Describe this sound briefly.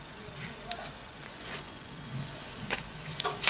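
Hands pressing and handling a smartphone whose display module has just been refitted.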